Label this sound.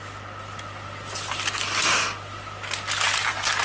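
plastic bag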